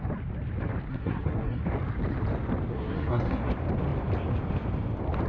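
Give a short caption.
Wind buffeting the microphone of a mountain biker riding fast, a steady heavy rumble throughout.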